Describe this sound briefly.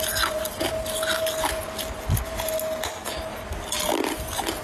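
Teeth biting and chewing a disc of frozen crushed ice.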